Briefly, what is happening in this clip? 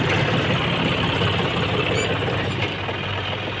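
Diesel tractor engines working under load as they haul trolleys of dug earth. The engine note rises and falls.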